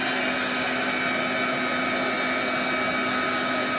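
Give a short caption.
Handheld heat gun blowing steadily with a constant hum, drying wet water-based stain on playing cards.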